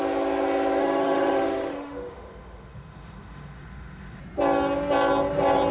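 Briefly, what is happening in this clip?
CSX diesel freight locomotive's multi-note air horn blowing.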